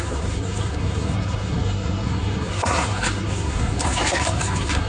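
Steady rush of river water, with a few brief splashes about three seconds in and again around four seconds as a barbel is taken out of a keepnet held in the water.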